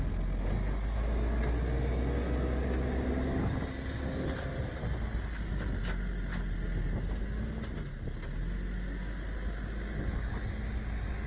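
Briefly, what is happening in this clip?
New Holland B95 backhoe loader's diesel engine running and growing louder as the machine approaches, its pitch rising and falling under load.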